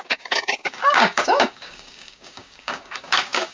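Cardboard compartment door of an advent calendar being pried and torn open: a quick run of sharp paper-and-card clicks and crackles, with more near the end. A brief sound from a voice comes about a second in.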